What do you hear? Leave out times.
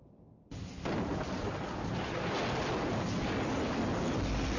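Thunder: a low, muffled rumble.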